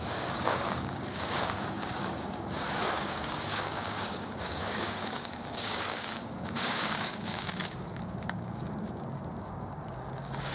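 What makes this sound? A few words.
footsteps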